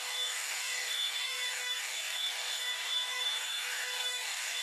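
Hair dryer running steadily: a loud rush of air with a steady high-pitched motor whine.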